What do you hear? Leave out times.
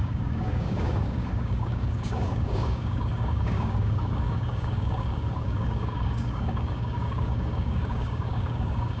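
Homemade vortex water fountain running: a steady trickle and splash of water over a low steady hum. A few brief clicks.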